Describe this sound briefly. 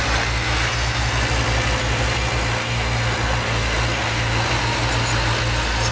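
Diesel engines of a small crawler bulldozer pushing dirt and a Cat 320B excavator running, a steady low rumble.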